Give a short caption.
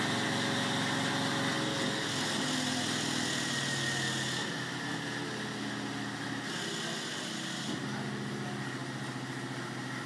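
Yamaha MT-01's 1670 cc V-twin running on a motorcycle dyno, its rear wheel driving the roller. Revs are held mostly steady.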